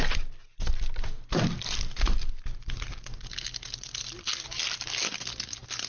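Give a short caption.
Cardboard blaster box torn open and foil-wrapped trading card packs crinkling and tearing as they are handled and ripped open. The crackling and tearing goes on almost without a break.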